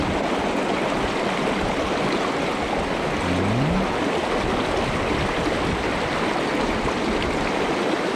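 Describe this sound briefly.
Mountain stream water rushing steadily.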